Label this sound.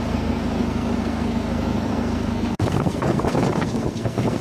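tractor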